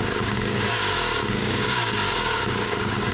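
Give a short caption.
Wright B-520 reciprocating saw's 115 cc two-stroke engine running, with the engine speed dipping and picking up again several times.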